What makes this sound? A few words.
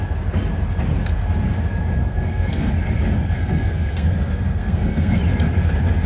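diesel locomotive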